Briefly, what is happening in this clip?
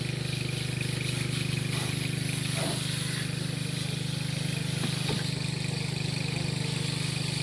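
An engine running steadily at a constant speed, with a continuous hiss of water spraying from a fire hose.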